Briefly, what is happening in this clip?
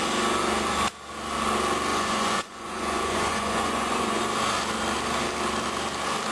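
Sun 506 distributor tester's drive motor running, spinning a Motorcraft distributor at low speed with a steady hum and whine.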